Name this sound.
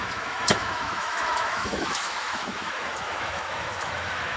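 ambient noise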